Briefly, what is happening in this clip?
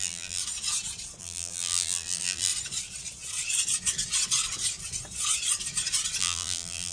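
Stone on stone.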